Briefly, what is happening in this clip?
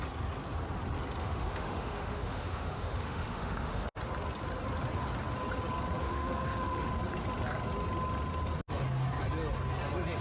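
Wind buffeting a phone microphone in low rumbling gusts over steady outdoor background noise.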